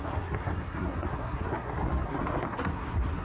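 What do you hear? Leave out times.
Wind buffeting the microphone through an open car window at driving speed, with road noise from the moving car underneath.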